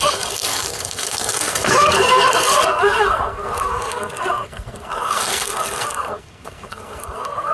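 Electric motor and gearbox of an RC4WD Trailfinder 2 scale crawler whining, the pitch rising and falling with the throttle, while its tires crackle over rocks and dry leaves. Loudest about one and a half seconds in, then quieter and more stop-start in the last few seconds.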